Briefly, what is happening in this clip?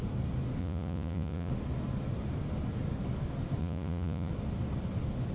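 Steady flight-deck noise of an Airbus A319 on final approach: a low, even rumble of airflow and engines, with a thin high steady tone running over it.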